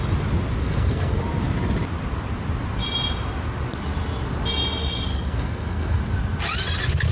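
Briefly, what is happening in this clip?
BMW F900R's 895 cc parallel-twin engine running through its stock exhaust.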